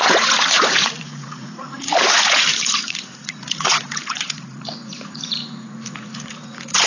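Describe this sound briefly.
Hooked peacock bass thrashing at the surface beside a kayak as it is landed with a lip grip: several short bursts of splashing.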